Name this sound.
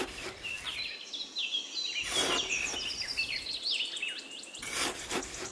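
trowel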